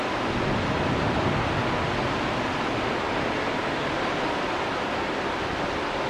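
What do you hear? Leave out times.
Whitewater river rapids rushing steadily.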